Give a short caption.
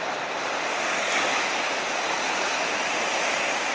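Small waves breaking and washing up onto a sandy beach.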